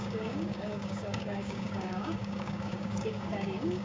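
Electric stand mixer running on slow speed with a steady motor hum, its twin beaters churning a thin, milky egg-yolk and sugar batter in a glass bowl.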